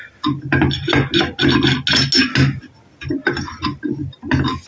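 Irregular small metallic clicks and taps of hand-worked parts as a nut is threaded onto a bolt in a motorcycle reverse-gearbox lock assembly, with a brief pause about two and a half seconds in.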